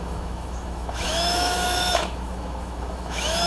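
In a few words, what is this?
cordless drill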